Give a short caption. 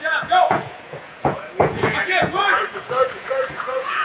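Voices calling out around a boxing ring during an exchange.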